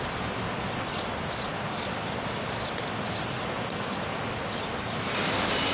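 Steady distant rushing of a Glacier Express train running along the valley, with faint insect chirps repeating every fraction of a second and two sharp clicks a little past two and a half and three and a half seconds in. Near the end a much louder, fuller rushing swells up.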